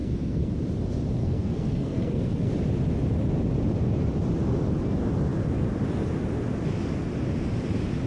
thick and rich surf sounds at Stinson beach California
California, United States of America